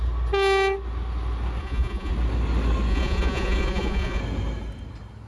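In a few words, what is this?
train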